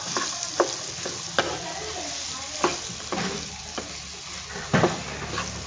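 Wooden spatula stirring diced beetroot in a frying pan of hot oil and spices: a steady sizzle with irregular scrapes and knocks of the spatula against the pan, the loudest about five seconds in.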